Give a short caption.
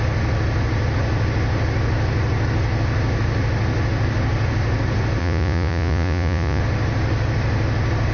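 Diesel engine of a passenger train standing at the platform, running steadily at idle: a loud, even low hum that does not change.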